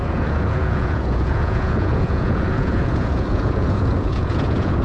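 Small-bore two-stroke dirt bike engine running steadily on the throttle, its note wavering slightly, over a dense rush of riding noise.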